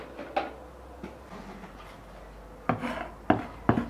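Sharp clicks and knocks of kitchenware handled on a wooden table: a click at the start and another half a second later, then a quick run of four or five knocks about three seconds in.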